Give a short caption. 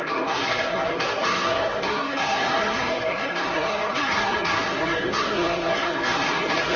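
Full peal of four church bells ringing together: three large baroque bells cast by Anselm Speck of Heidelberg in 1788 and a small one from 1988. Their strokes overlap in a dense, unbroken stream over a sustained ringing hum.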